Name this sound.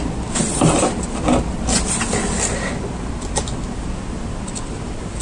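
craft knife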